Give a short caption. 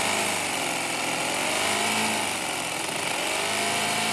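Toyan FS-V800 nitro four-stroke V8 model engine running.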